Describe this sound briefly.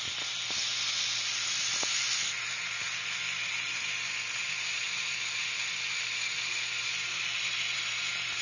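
Lego Technic 8258 crane truck's motor driving the crane through plastic Technic gears, partly modified to a lower gear ratio: a steady mechanical whirring with a low hum and a few light clicks.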